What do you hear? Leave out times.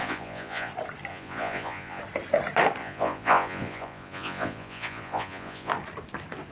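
Puppies gnawing raw meaty bones: irregular crunching and sharp teeth clicks, with a few louder cracks scattered through.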